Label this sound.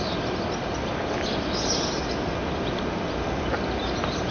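bird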